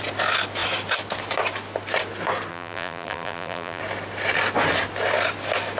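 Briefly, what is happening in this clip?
Scissors cutting a thick sheet of kraft-tex: an irregular run of snips with the blades rasping through the material.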